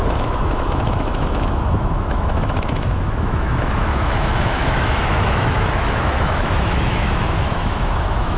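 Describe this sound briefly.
Steady road traffic noise: vehicle engines and tyres running continuously, with a strong low rumble throughout and a few faint engine tones drifting in pitch as vehicles pass.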